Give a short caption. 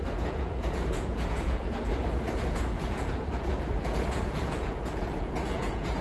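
New York City subway train pulling out of the station and running past.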